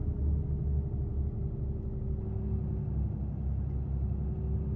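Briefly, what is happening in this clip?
A Mercedes-Benz Actros truck's diesel engine running steadily under way with a constant road rumble, heard from inside the cab. Its engine note drifts gently up and down a few times as the revs change.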